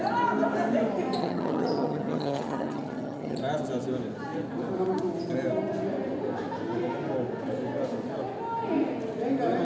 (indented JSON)
{
  "title": "Cra., Medellín, Antioquia, Colombia - Sonido ambiente del piso 1 del bloque 15 a las 9:56am",
  "date": "2021-09-27 09:55:00",
  "description": "Sonido ambiente en el piso 1 del bloque 15 de la Universidad de Medellín en la Facultad de derecho, se escuchan voces, pasos, golpes en barandas metálicas. También se escuchaban los estudiantes dirigiéndose a sus salones para las clases de las 10 am.\nCoordenadas: 6°13'56.1\"N+75°36'37.0\"W\nSonido tónico: voces hablando, pasos.\nSeñales sonoras: chillido de los zapatos, golpes en barandas metalica.\nGrabado a la altura de 1.60 metros\nTiempo de audio: 3 minutos con 49 segundos.\nGrabado por Stiven López, Isabel Mendoza, Juan José González y Manuela Gallego con micrófono de celular estéreo.",
  "latitude": "6.23",
  "longitude": "-75.61",
  "altitude": "1566",
  "timezone": "America/Bogota"
}